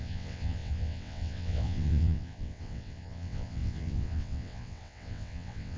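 Wind buffeting the microphone in uneven gusts: a low rumble that swells and fades, with a faint hiss that stops about two and a half seconds in.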